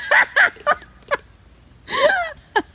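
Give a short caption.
A few faint taps.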